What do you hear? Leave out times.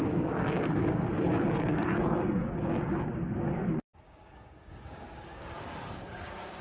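Jet noise from Blue Angels F/A-18 Super Hornets.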